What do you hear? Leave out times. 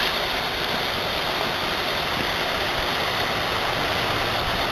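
G-scale model train running along an elevated garden track while clearing snow.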